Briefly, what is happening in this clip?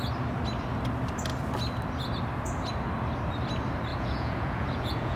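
Small songbirds chirping, many short high chirps scattered throughout, over a steady low outdoor rumble.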